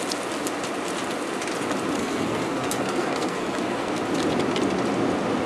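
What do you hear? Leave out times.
Steady rolling noise of a slow-moving vehicle's tyres on asphalt.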